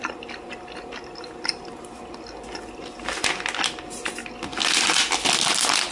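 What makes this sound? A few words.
plastic bag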